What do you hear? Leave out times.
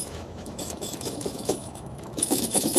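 Steel snow chain on a truck tire rattling and clinking as it is handled, in two bursts.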